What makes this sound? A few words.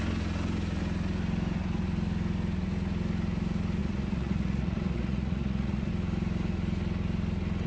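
motorcycle engine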